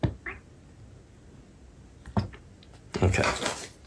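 Plastic squeeze bottle of white acrylic paint handled over a paper cup: two quiet clicks about two seconds apart, with a brief squirt just after the first as paint is squeezed out.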